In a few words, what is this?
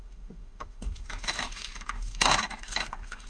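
pouring soup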